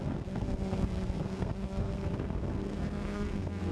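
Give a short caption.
Multirotor drone's electric motors and propellers whining steadily, heard from the camera on board, the pitch rising and falling as the motors change speed while it manoeuvres. Wind buffets the microphone.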